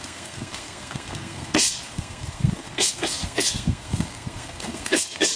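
Bare-knuckle fighters exhaling sharply as they throw punches: short hissing bursts, one about one and a half seconds in and then two quick clusters. A steady outdoor hiss runs underneath.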